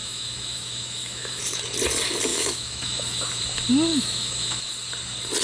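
Crickets chirping steadily, with a short 'mm' from someone eating about four seconds in and a light clink of a spoon on a dish near the end.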